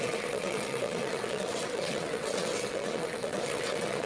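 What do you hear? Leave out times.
Milking machine running in a milking parlour, a steady hum and hiss as the teat cups are put onto a cow's teats.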